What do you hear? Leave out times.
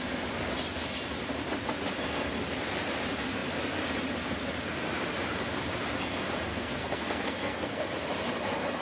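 Freight train cars rolling past at speed, their wheels running steadily on the rails in a continuous noise.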